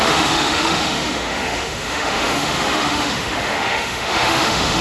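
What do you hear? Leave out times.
A JR Kyushu electric commuter train passing close by at a level crossing.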